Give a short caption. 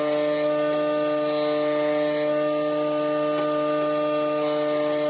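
Jointer running with a steady hum, its cutter head planing the edge of a round log slice, with a few brief hissing cuts.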